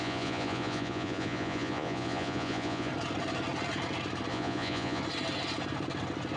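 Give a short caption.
Engine of a homemade circular saw bench running steadily, spinning the blade.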